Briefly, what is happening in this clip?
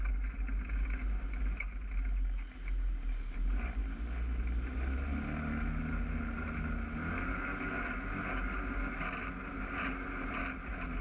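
Side-by-side UTV engine running while driving a dirt trail, heard from onboard as a steady low drone.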